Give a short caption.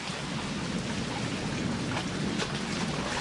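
Heavy rain and muddy floodwater running across a flooded yard and concrete driveway: a steady rushing noise with no breaks.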